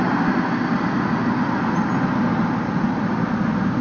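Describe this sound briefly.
Road traffic with a vehicle engine running steadily.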